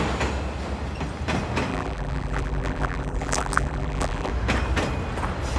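Scattered knocks and creaks of footsteps and handling in a parked old caboose, over a steady low rumble.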